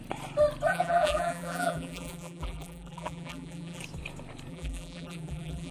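A rooster crowing once, about half a second in, a pitched call in three linked parts lasting just over a second. Faint clicks of eating come before and after it.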